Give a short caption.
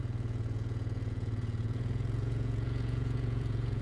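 Four-wheeler ATV engine running steadily at low speed while being ridden.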